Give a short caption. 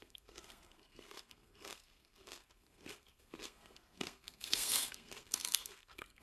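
Close-miked chewing of a bitten Nestlé Lion bar (wafer, caramel and cereal under a chocolate coating), with irregular crunches.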